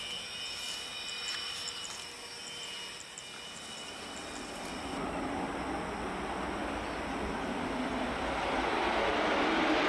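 Twin-engine Sukhoi Flanker fighter jet's engines on the takeoff run: a thin distant whine at first, then a broad rushing jet noise that grows steadily louder from about five seconds in as the jet accelerates and lifts off.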